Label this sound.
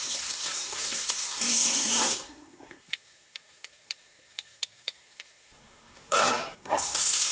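water tap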